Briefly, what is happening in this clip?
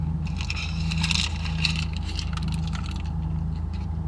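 Car air conditioner running with a steady low hum.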